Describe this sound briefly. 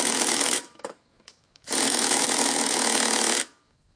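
Cordless impact driver hammering on a Honda mower engine's flywheel nut: two short blips.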